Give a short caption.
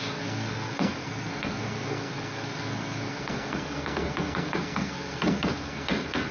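Irregular metallic clinks and knocks of hand tools and parts as a drum from an FW6AEL six-speed automatic transmission is unbolted and taken apart on the bench.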